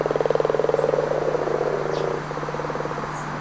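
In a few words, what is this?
frog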